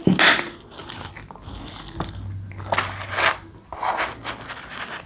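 Thin pizza crust crunching and crackling close to a clip-on microphone as a slice is torn off and eaten: one sharp crackle about half a second in, then softer crunches near the middle.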